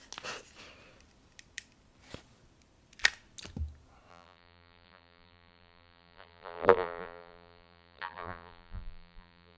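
A thin, hard stick-like object snapped in two close to the microphone, making one loud sharp crack about six and a half seconds in, then a shorter crackle. Scattered small clicks and taps come before it.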